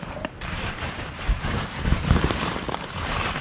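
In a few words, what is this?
dry bag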